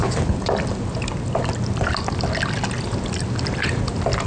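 Wooden spoon stirring chicken, beans and tomatoes in a stockpot: faint wet sloshing with a few light knocks of the spoon, over a low steady hum.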